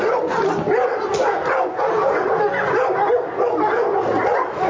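Dogs barking in a rapid, unbroken string of barks and yelps, several a second.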